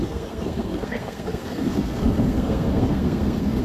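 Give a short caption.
Snow tubes sliding down a packed-snow tubing run: a steady low rumble of the tubes over the snow, mixed with wind on the microphone.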